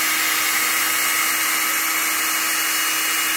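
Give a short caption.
Electric hand mixer running at a steady speed, its twin beaters whipping meringue in a glass bowl. The meringue is nearly done, fluffy and close to stiff.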